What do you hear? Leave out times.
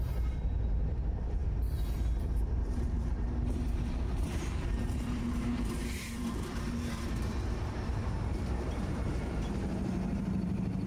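BNSF diesel-electric freight locomotives approaching and passing close by, engines running over a steady low rumble.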